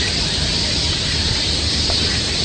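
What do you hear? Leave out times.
Steady outdoor ambience: a constant high insect drone over a low rumble of wind.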